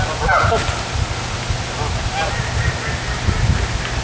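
Waterfowl honking: a loud cluster of calls about half a second in, then a few fainter calls around two and a half seconds in.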